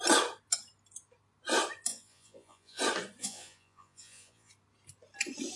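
Mouth slurping mutton broth from a glass bowl of Henan stewed noodle soup, several separate slurps of about half a second each, with a couple of light clicks in between.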